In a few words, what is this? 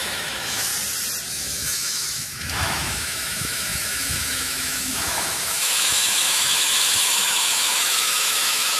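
steam locomotive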